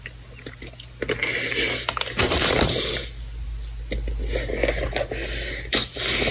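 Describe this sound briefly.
A person chewing a mouthful of hamburger with a soft crunch.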